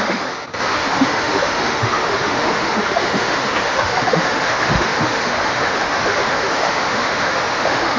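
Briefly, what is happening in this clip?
Steady rushing hiss of outdoor noise picked up by a trail camera's microphone.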